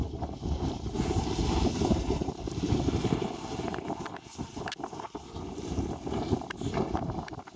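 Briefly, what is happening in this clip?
Wind buffeting the microphone: a heavy, uneven low rush that rises and falls in gusts, with no clear engine note standing out.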